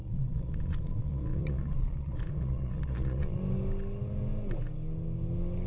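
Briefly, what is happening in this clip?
Mercedes-AMG A45's turbocharged 2.0-litre four-cylinder heard inside the cabin under hard acceleration. The engine note climbs and drops sharply at each upshift, several times.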